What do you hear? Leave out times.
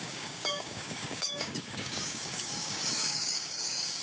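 Oxy-fuel cutting torch hissing steadily as it cuts through a steel truck chassis rail.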